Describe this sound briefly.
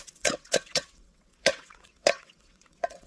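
A pot being dipped and filled in a shallow stream: water sloshing and trickling.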